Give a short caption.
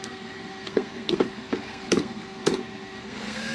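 Irregular clicks, single and in quick runs, from navigating a PC's BIOS setup menus, over a faint steady hum.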